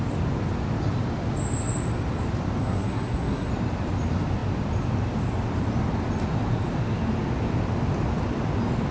Mill Creek Pond, Alpharetta, GA, USA - Neighborhood Pond
Recording at a pond in a neighborhood park. The area is surrounded by traffic, which bleeds heavily into the recording. Birds are heard throughout. There were lots of geese, especially towards the end of the recording. There are frogs off to the right, but they're difficult to hear due to being masked by louder sounds. A group of people walked down to the gazebo next to the recorder around halfway through the session.
The recording audibly clipped a couple times when the geese started calling right in front of the recording rig. This was captured with a low cut in order to remove some of the traffic rumble.
[Tascam Dr-100mkiii & Primo EM-272 Omni mics]
Georgia, United States, February 2022